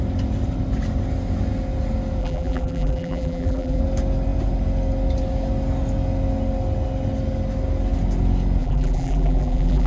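Kawasaki Heavy Industries C151 MRT train: a steady low rumble with a continuous mid-pitched electrical hum that fades out about eight seconds in, and a few faint clicks.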